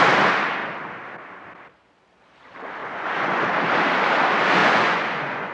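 Surf breaking and washing up a sandy beach in two surges. The first dies away about two seconds in; the second swells up and fades out near the end.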